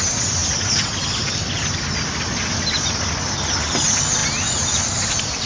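A massive flock of black birds calling all at once: many overlapping high chirps and squeaks blending into a steady din, over a low steady rumble.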